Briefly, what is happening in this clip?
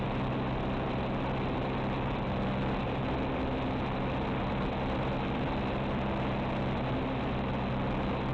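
Single-engine propeller aircraft's engine and propeller running steadily at cruise, heard loud from inside the cockpit.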